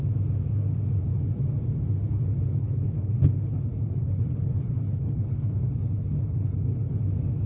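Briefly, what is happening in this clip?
Steady, loud low rumble of engine and airflow noise inside the cabin of an Airbus A350-900 in flight, heard from a window seat beside the wing.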